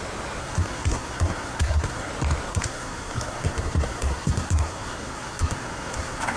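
Typing on a computer keyboard: irregular key clicks in short runs, with brief pauses between them.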